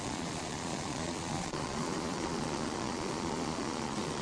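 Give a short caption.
Steady rushing of a creek's white water tumbling over rocks in a shallow cascade.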